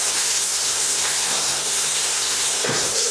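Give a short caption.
Heavy forging hammer striking a red-hot steel workpiece.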